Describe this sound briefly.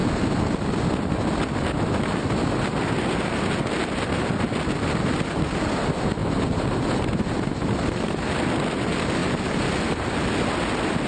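Wind rushing over the microphone of a camera mounted on a Ducati Multistrada motorcycle at road speed, with the bike's L-twin engine running underneath. A loud, steady rush with no break.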